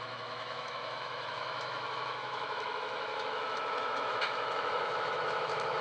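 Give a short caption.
Sound-fitted model Class 70 diesel locomotive: its sound decoder plays a diesel engine running through the model's small EM1 speaker. It gets steadily louder as the locomotive draws near.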